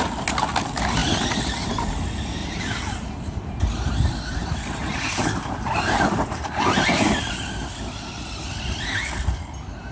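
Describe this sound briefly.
Brushless electric motor of a Redcat Avalanche XTE RC monster truck on a 4S battery, whining up and down in pitch with the throttle as it drives, mixed with tyre and chassis clatter.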